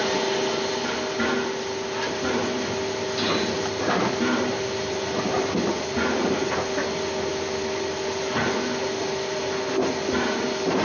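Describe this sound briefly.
Steam locomotives standing in steam.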